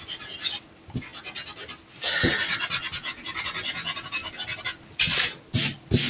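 Pencil eraser rubbing back and forth on paper in quick, even strokes, cleaning up stray pencil lines. A few louder swishes come near the end.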